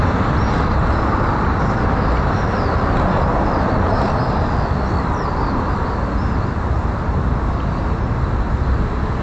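Open-air background: a steady hum of distant road traffic with small birds chirping faintly on and off, mostly in the first half.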